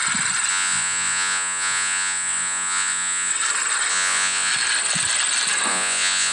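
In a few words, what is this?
hiss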